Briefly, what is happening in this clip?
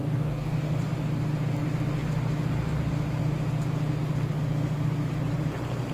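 Steady low mechanical hum with a light hiss, like a running fan or motor.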